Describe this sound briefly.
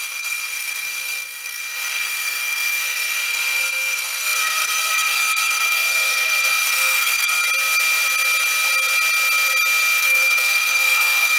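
Multitech 800 (CQ9332A) metal lathe running while cutting aluminium, a steady whine made of several tones.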